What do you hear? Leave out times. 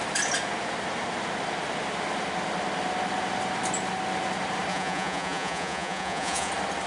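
Interior of a Volvo B10M single-deck bus on the move.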